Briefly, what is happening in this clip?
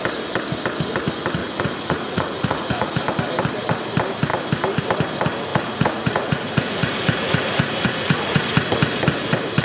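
A steady run of sharp knocks, like hammering.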